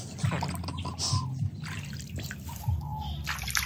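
Small splashes and drips of water, irregular and scattered, as hands grope about in a shallow, weedy pond.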